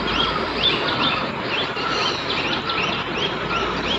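A small bird chirping over and over in short, quickly rising notes, about three a second, with a lower whistled note now and then, over a steady hiss.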